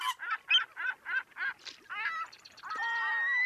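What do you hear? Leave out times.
A clan of spotted hyenas giggling.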